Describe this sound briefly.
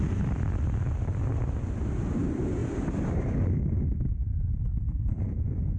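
Freefall wind rushing over the camera microphone during a skydive: loud, steady buffeting noise.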